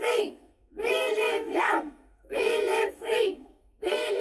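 A group of girls shouting a short two-part slogan in unison, four times at an even pace. Each time a longer shout is followed by a short one.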